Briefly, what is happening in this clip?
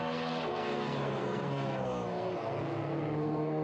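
V8 touring race car engines at racing speed, the note repeatedly climbing as they accelerate through the gears and falling away on braking and downshifts.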